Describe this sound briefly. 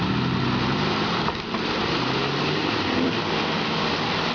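4x4 engines working under load as one vehicle tows another through deep mud on a strap, the revs rising and falling.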